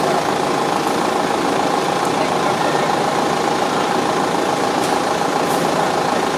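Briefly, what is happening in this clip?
A steady mechanical drone with a held hum, unchanging throughout.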